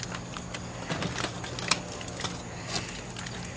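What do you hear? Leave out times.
Aluminium foil crinkling and rustling as it is peeled back from racks of smoked baby back ribs, with scattered sharp clicks and clinks of metal.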